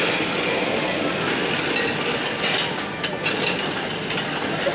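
Steady background din of a conveyor-belt sushi restaurant, with a few light clicks in the middle.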